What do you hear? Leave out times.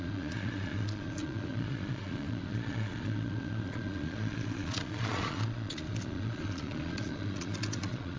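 Steady low mechanical hum throughout, with occasional clicks and scrapes of hand tools on metal fittings as hoses and clamps are worked on under the truck.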